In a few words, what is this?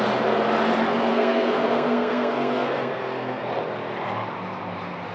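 race car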